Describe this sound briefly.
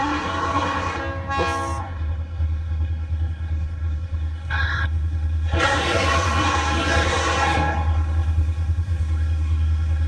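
Diesel locomotive air horn sounding a grade-crossing warning: a long chord-like blast, a short toot.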